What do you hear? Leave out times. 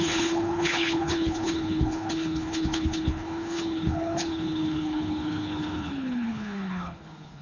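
Electrolux 305 cylinder vacuum cleaner's 700-watt motor switched on. It spins up with a rising whine and runs at a steady pitch.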